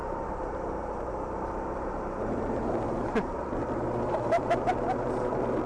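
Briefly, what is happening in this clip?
Rental duo kart's engine heard from the seat while lapping, with wind noise on the microphone.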